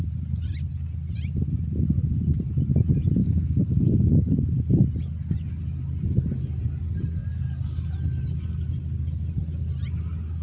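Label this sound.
insects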